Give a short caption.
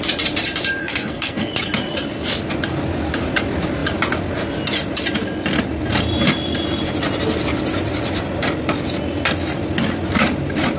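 Metal spatula scraping and tapping on a stainless steel cold plate as a rolled-ice-cream mix is chopped and spread thin.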